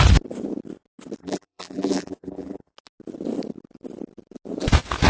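A short burst of rumbling noise lasting well under a second, then near silence, with a few faint sounds returning near the end.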